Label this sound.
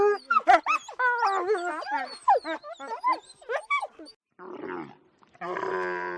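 coyote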